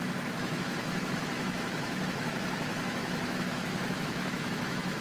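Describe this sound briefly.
Helicopter in flight heard from inside the cockpit: a steady, loud drone of engine and rotors, with a few constant whining tones above it.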